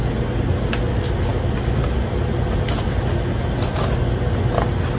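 Plastic cling wrap crinkling in short crackles as a hand presses and smooths it down over dough rolls, over a steady low hum.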